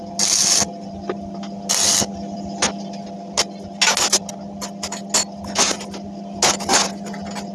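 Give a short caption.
Metalworking on a steel stove frame: short scraping strokes and many sharp clicks and taps on metal, over a steady electrical hum.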